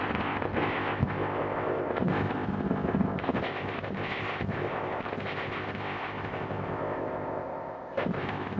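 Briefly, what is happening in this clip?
Artillery firing in a continuous barrage: several sharp, sudden reports over a dense, unbroken din, with brief lulls between.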